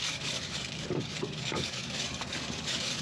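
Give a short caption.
Aluminium foil crinkling and rustling in irregular bursts as a sheet is torn off the roll and handled.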